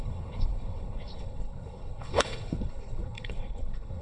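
A golf club swung through and striking the ball, one sharp crack about two and a half seconds in, over a steady low rumble of wind on the microphone.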